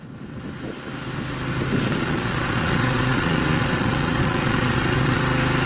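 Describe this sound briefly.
An engine running steadily.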